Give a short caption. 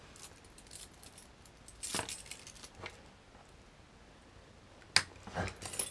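A bunch of keys jangling as they are picked up and handled, with a few sharp clicks from the Citroen flip-key fob being worked open.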